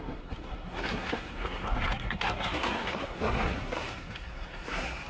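Irregular rustling and short knocks of bags and packaged goods being handled while rummaging through a dumpster.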